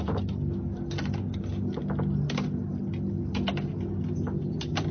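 Irregular sharp clicks, a second or so apart, as zip-tie tails are snipped off a plastic scoop and vent cover with cutters. A steady low hum runs underneath.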